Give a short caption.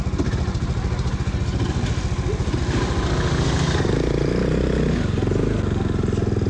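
Motorcycle engine heard from the rider's seat while riding at town speed, its note rising and falling several times as it pulls away and changes gear, with wind noise on the handlebar camera.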